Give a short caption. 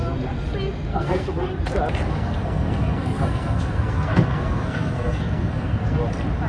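Outdoor ambience: people's voices talking on and off over a steady low rumble of background noise.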